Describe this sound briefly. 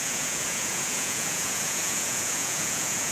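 Waterfall pouring over rocks: a steady, unbroken rush of falling water.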